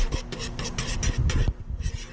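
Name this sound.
spoon stirring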